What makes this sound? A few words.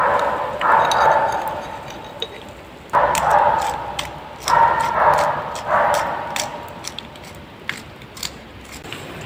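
spoon on pot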